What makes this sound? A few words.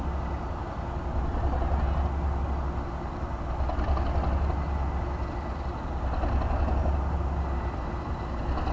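diesel locomotive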